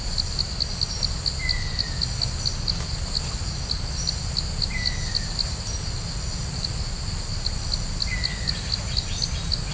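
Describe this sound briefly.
Forest ambience: insects trilling steadily in a fast pulsing rhythm.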